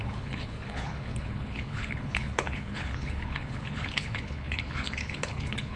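Two kittens chewing and lapping at food on a tile floor: many small, irregular wet clicks and smacks, over a steady low hum.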